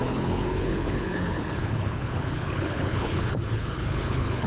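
Road traffic: a steady, loud run of vehicle engines passing, with one sharp click about three and a half seconds in.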